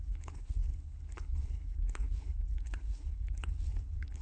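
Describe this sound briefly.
Long-haired cat grooming itself close to the microphone: a long run of quick licking and nibbling clicks at its fur, over a steady low rumble.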